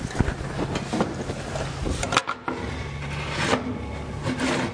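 Scattered knocks and clatters as a loaded wheeled cart carrying an air compressor is handled on a box truck's metal liftgate, over a steady low hum.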